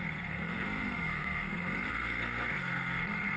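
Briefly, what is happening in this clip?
Yamaha WR450F's single-cylinder four-stroke engine through an Akrapovič exhaust, climbing and dropping in revs again and again as the bike accelerates and backs off while riding. A steady rushing noise runs underneath, with a couple of brief knocks.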